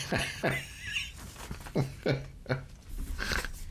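Men laughing in short breathy bursts: a quick run of four in the first second, then three more about two seconds in, trailing off into softer breathing.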